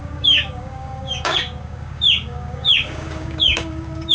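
A bird, likely a chick, peeping in a steady rhythm: a short, high, falling note about every two-thirds of a second, over a steady low hum. A single sharp click sounds near the end.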